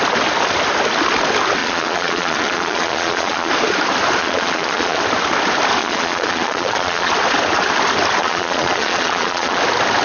Balian River, Sec., Balian Rd. - Stream
Stream of sound
Sony PCM D50
New Taipei City, Taiwan, July 2012